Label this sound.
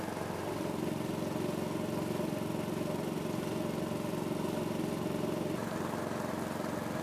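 boat engine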